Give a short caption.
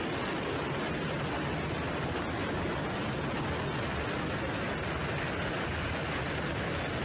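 The engines of a large pack of dirt bikes pulling away together from a mass start, merging into one loud, steady wall of noise.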